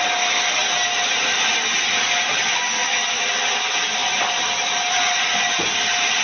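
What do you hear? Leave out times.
Large sawmill band saw running steadily and cutting through a timber slab: a loud, continuous hissing whir with a faint whine.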